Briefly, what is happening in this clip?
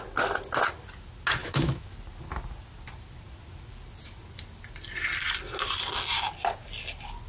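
Foam-bead slime crackling as it is scooped and pushed out of a plastic jar with a plastic spoon, the tiny foam balls popping in irregular small clicks. Plastic jars and spoon knock and scrape now and then.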